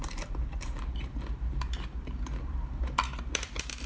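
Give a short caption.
Close-up crunching and chewing of a frost-coated frozen strawberry bitten off a skewer: irregular crisp crackles of the icy coating breaking between the teeth.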